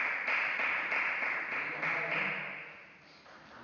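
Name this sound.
table tennis ball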